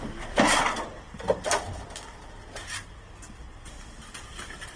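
A brief scraping rustle close to the microphone, then several light clicks and taps of small objects being handled.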